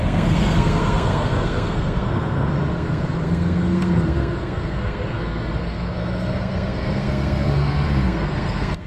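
Motor vehicle engine humming over a steady rumble, its pitch rising slightly about three and a half seconds in and falling away near the end.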